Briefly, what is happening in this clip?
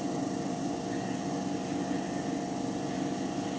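Steady low background hum.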